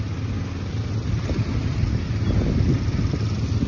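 ATV engines running as the quads ride along a dirt trail: a steady low engine hum over rough, uneven noise from the ride.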